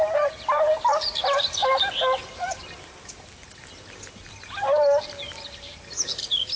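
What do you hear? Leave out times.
Beagle baying in bouts of rapid, pitched yelps with short pauses between, the hound giving tongue as it runs a hare's scent trail through the scrub.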